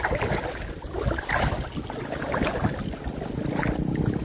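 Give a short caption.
Gusty wind rumbling over the microphone, with choppy water lapping at the shore.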